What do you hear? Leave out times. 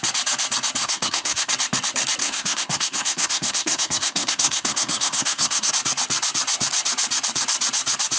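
Hand sanding: sandpaper rubbed in fast, even back-and-forth strokes over a cast-metal part, grinding down partly hardened epoxy metal-repair putty.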